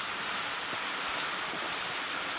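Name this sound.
stream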